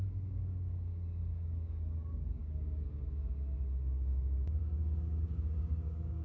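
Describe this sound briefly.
Car engine and road noise heard from inside the cabin while driving.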